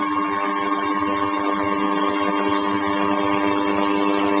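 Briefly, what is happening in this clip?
Leica RTC360 3D laser scanner running a scan: a steady mechanical whine and hum from the motors spinning its mirror and turning its head. It grows slightly louder.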